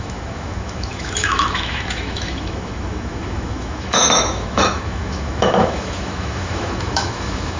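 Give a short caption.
Coffee being served: scattered clinks and knocks of a ceramic cup and saucer, glass and a spoon.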